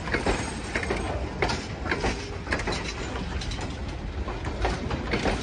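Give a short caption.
Passenger train rolling past close by: a steady low rumble with repeated sharp clicks of the wheels over rail joints.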